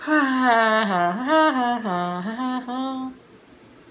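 A woman humming a short, wandering tune for about three seconds, its pitch stepping up and down.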